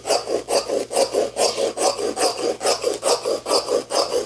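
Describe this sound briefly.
Hand rubbing back and forth over stiff Turkish net laid on taffeta to smooth it flat.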